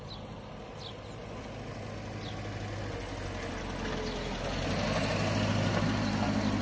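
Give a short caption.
Car engine running.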